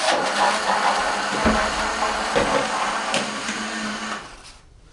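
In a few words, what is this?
electric motor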